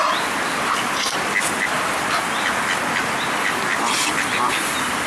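Grazing geese giving short, scattered quacking calls, the first about half a second in being the loudest, with soft clicks from their bills pecking at the grass.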